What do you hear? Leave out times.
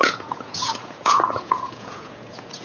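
Pickleball paddles striking the ball in a rally.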